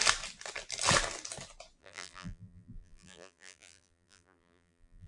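Foil wrapper of a football trading-card pack torn open and crinkling loudly for about two seconds, then fainter ticks and rustles as the stack of cards is handled.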